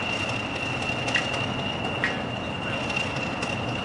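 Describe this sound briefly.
English Electric Class 40 diesel locomotive idling after a cold start, its turbocharged 16-cylinder engine running steadily under a constant high-pitched turbocharger whistle.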